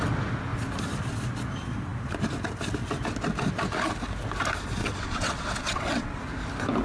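Handling noise: a quick run of small clicks and scrapes about two seconds in, with a few more scattered later.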